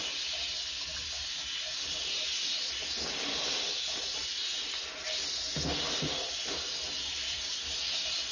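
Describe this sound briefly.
A steady high hiss, like rubbing or sanding, with a run of brief breaks and faint clicks in the later part.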